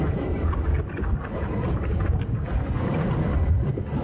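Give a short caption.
Wind buffeting the microphone and road noise from a Harley-Davidson LiveWire electric motorcycle riding at street speed: a steady, rumbling rush with a faint high, thin tone.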